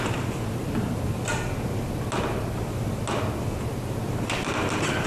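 Scattered sharp clicks and knocks of a person moving about: footsteps on a wooden floor and small handling noises, bunched together about four and a half seconds in, over a steady low hum.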